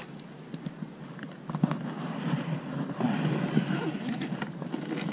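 Scattered light knocks and clicks of gear being handled in a small boat, over a soft hiss.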